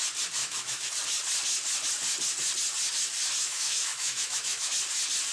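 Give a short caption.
Sandpaper on a wooden sanding block rubbed quickly back and forth over a gesso-primed wooden panel, wet-sanding a ground that has been softened with water into a paste.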